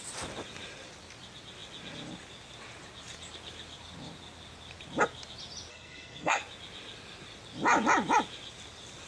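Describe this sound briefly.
Young puppies giving short barks.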